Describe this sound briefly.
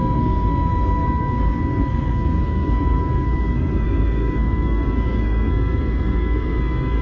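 Jet airliner's turbofan engines heard from inside the cabin during climb-out, a steady low rumble with a steady high whine over it.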